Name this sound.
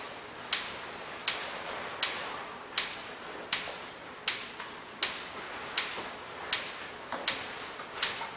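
clicks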